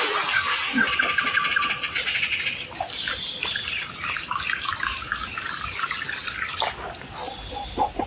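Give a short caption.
Steady high-pitched drone of forest insects with scattered short bird chirps.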